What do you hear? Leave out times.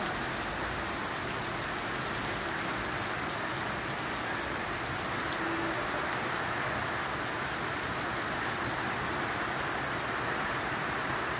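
Heavy rain falling steadily, with water pouring off a roof edge.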